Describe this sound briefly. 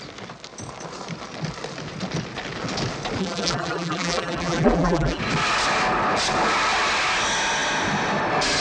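Film soundtrack: a few scattered clicks and knocks.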